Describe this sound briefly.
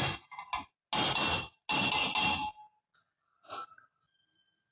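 A wire potato masher mashing soft boiled bottle gourd in an aluminium pot.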